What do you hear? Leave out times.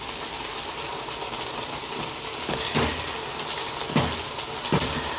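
Wooden spoon stirring spaghetti in a stainless steel pot on a hot hob, over a low, steady sizzle.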